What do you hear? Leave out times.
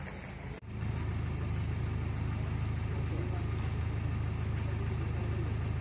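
A car engine idling steadily close by.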